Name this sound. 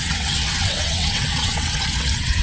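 pouring water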